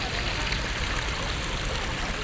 essen, viehofer street, fountain
Another modernistic kind of fountain construction, that can be found reguarly in the cities street. Water sound here firmly shadowed by the passing traffic and passenger.
Projekt - Klangpromenade Essen - topographic field recordings and social ambiences